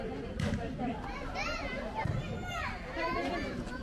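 A volleyball being struck twice during a rally, two sharp slaps about a second and a half apart, the second the louder. Players and young spectators call out and shout around them.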